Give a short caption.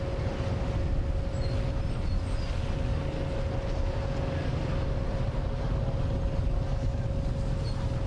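Steady airport apron machinery noise beside a parked airliner: a low rumble with a constant whining tone held throughout.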